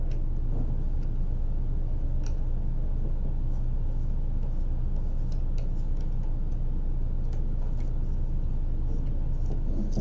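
Sparse, faint clicks of a 2.5 mm Allen key working in a small screw head as a module is screwed down snug in a torque wrench controller, over a steady low hum.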